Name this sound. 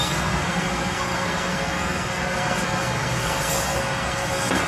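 machinery hum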